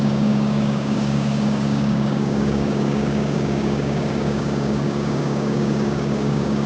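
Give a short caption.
A Cessna 172's piston engine and propeller running steadily in flight, heard from inside the cabin as a constant, even drone.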